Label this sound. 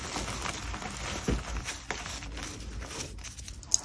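chalk chewing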